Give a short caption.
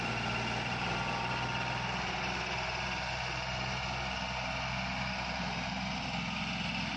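Farmtrac 60 tractor's three-cylinder diesel engine running steadily under load while pulling a heavily loaded trolley.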